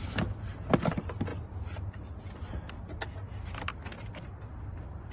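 A car battery being handled and set into its tray: scattered short knocks and scrapes of the battery case and its sleeve, with a cluster of sharp clicks about a second in, over a steady low hum.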